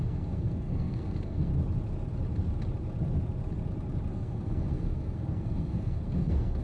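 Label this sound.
diesel railcar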